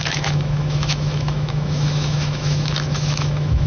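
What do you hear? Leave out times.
Paper craft pieces and a clear plastic sleeve being handled.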